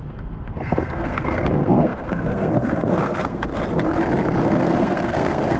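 Steady rolling rumble of a Onewheel electric board's tyre on pavement as it is ridden, with a few light knocks from bumps along the way.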